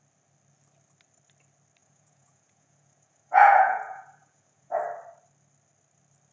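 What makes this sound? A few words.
dog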